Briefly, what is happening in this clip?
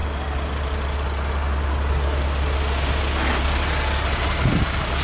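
Heavy diesel truck engine idling close by, a steady low rumble.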